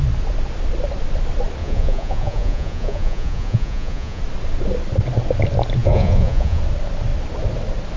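Muffled underwater rumble of shallow sea water moving around a camera held just below the surface, with a few knocks and crackles a little past the middle.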